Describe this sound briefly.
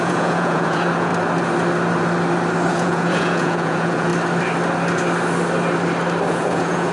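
Toronto Rocket subway train running through a tunnel: a steady rumble of wheels on rail with a constant low hum underneath.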